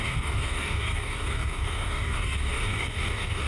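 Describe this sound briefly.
Motorcycle cruising at road speed: a steady low engine drone under continuous wind rush buffeting the bike-mounted camera's microphone.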